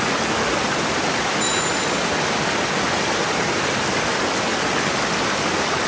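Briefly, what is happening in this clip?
Mountain stream water rushing steadily, an even hiss of flowing water.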